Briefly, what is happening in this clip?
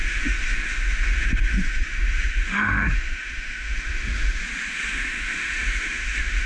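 A whitewater kayak running a river rapid: the steady rush of the rapid, with paddle strokes splashing and water sloshing against the hull.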